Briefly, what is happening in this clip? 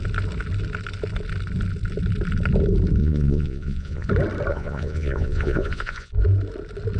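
Muffled underwater sound picked up by a submerged camera: uneven swishing and gurgling of water moving around it.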